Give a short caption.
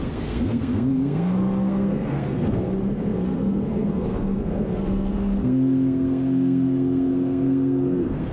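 Sea-Doo RXT-X 300 personal watercraft's supercharged three-cylinder engine running at speed, its pitch climbing and falling several times as the throttle changes.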